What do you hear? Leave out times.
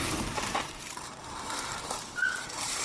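Rustling and scattered clicks from movement close to the phone, with a few short, high chirps at wide intervals.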